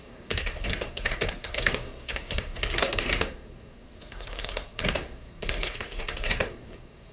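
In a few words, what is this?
keyboard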